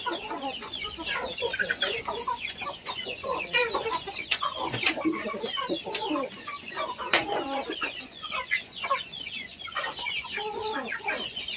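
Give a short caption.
A flock of Indonesian village chickens (ayam kampung) clucking steadily while they feed, with many overlapping short calls and scattered sharp knocks.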